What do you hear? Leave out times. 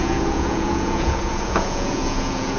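Tobu 10000 series electric train heard from inside the car.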